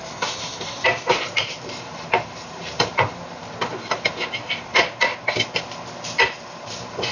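Metal cooking utensils clinking and tapping against a frying pan and dishes while stir-frying, over a dozen sharp clinks at uneven intervals.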